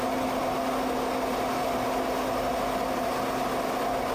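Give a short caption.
Steady drone of engine and rushing air inside an F-15C Eagle fighter's cockpit in flight.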